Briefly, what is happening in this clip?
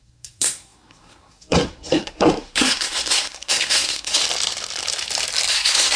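A small clear plastic bag crinkling as it is handled and opened and a coiled cable is pulled out of it. There are a few separate rustles and clicks first.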